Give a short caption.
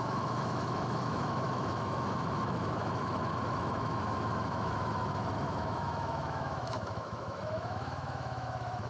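Honda Super Cub C125's 125cc air-cooled single-cylinder engine running steadily at low speed.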